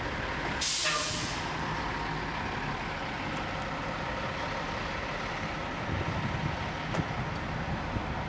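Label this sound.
car engine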